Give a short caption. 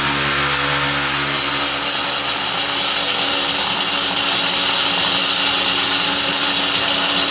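Table saw running with its spinning blade cutting into a rotating wooden blank, shaving it round into a dowel.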